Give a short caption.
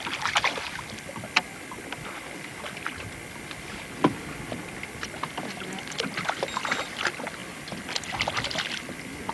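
Sounds of a hooked fish being brought alongside a small boat: scattered sharp clicks and knocks.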